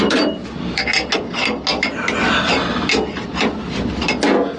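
Irregular clicks and clanks of a metal fitting being tightened by hand in the rear valve cabinet of a stainless steel milk tanker trailer, with a few sharper knocks near the end.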